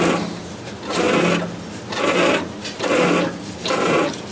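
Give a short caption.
Threading die cutting an external thread on a brass rod held in a lathe chuck, the chuck turned by hand.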